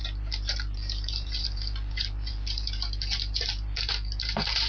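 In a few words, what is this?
plastic packaging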